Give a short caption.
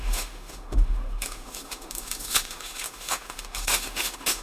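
Hockey trading cards being handled and slid across one another.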